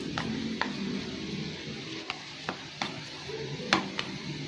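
A metal spoon pressing and spreading sticky cooked glutinous rice into an aluminium baking pan, giving light, irregular clicks as it knocks the pan, about eight in all, over a low steady hum.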